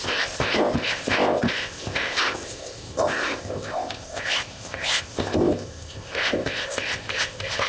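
Kitchen knife chopping a cucumber on a cutting board: irregular knocks of the blade striking the board, several a second.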